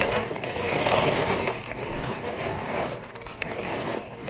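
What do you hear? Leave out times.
Tortilla chip bag crinkling as chips are shaken out and clatter onto a plate, with many small clicks of chips landing.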